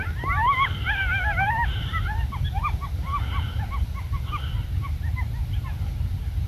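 A pack of coyotes yipping and howling together, many wavering high calls overlapping at once. About two and a half seconds in, the chorus thins to short, fainter yips.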